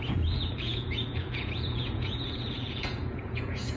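Pit bull mix puppy whining in a run of short, high squeaks, several a second, at being teased. There is one low thump about half a second in.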